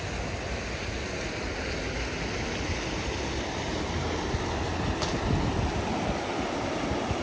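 Fountain jets splashing into a basin, a steady rushing of water that grows a little louder toward the end, with one short click a little past halfway.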